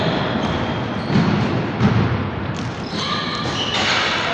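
Basketball game sounds in a gym: a basketball thumps on the hardwood floor a couple of times, and high sneaker squeaks come in the second half.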